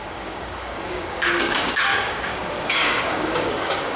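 Metal doors being opened, with three sharp clanks roughly a second apart over a low background hum.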